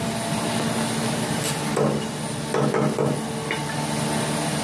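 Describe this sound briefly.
Heavy steel cleaver chopping through chicken meat and bone into a thick wooden chopping block: sharp chops in quick runs of two to five strokes with short pauses between. A steady low hum runs underneath.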